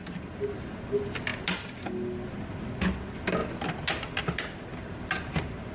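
Cuisinart food processor grating potatoes through its shredding disc. Light clicks and knocks from the plastic feed tube and pusher as potatoes are loaded, then about six seconds in the motor runs loudly for about a second and a half as a potato is pushed through.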